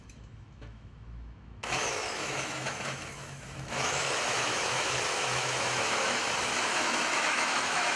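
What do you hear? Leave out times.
Cordless reciprocating saw cutting through a hardwood pallet timber.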